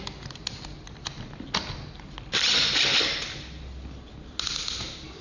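Handling noise of a drill pop riveter attachment being fitted into a cordless drill's chuck: small clicks and a short rustling scrape, then a thud near the end as the drill is set down on the wooden workbench.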